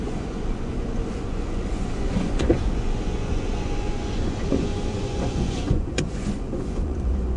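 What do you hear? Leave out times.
Pickup truck heard from inside the cab, its engine running and its tyres rolling slowly over a rough grass track, a steady low rumble.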